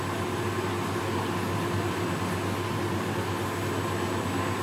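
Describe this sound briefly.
JR Shikoku 7000 series electric train standing at the platform, its onboard equipment giving a steady hum with a couple of faint clicks.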